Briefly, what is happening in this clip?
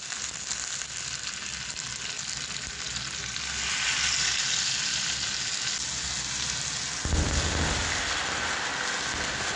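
Butter and whole porcini mushrooms frying in a nonstick pan: a steady sizzle.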